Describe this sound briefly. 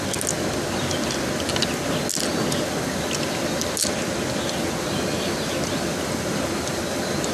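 Pearls clicking against one another as they are dropped one by one into a cupped palm, a dozen or so sharp clicks spread irregularly.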